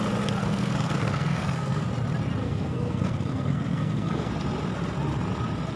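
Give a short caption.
Wind rushing over the microphone of a camera on a moving bicycle, a low rumble that rises and falls, with road traffic and motorbikes passing now and then.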